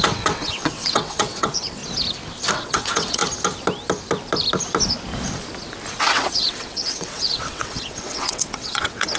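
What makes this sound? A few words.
hammer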